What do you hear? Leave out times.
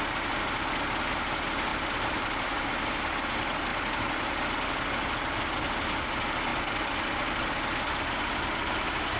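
International DT466E inline-six diesel engine of a 1998 International truck running steadily while it powers the hydraulics that raise the conveyor boom.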